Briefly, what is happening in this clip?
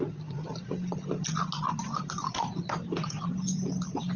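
Close-miked eating: a person biting and chewing a chocolate-coated piece of food, with irregular wet mouth clicks, smacks and soft crunches.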